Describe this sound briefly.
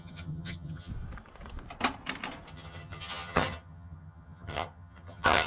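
Metal knocks and clanks of a Coleman two-burner camp stove being set on a folding aluminium slat-top table and its lid and grate handled: several separate sharp knocks.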